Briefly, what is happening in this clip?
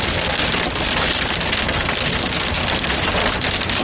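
Rain hitting the roof and windshield of a moving vehicle, heard from inside the cabin: a loud, dense, steady patter over the low drone of the vehicle on the road.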